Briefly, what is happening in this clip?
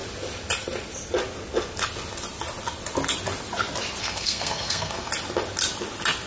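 Close-miked mouth sounds of a person eating chicken leg curry and rice by hand: irregular wet chewing and lip-smacking clicks, a few of them louder, as meat is bitten off the chicken leg bone and chewed.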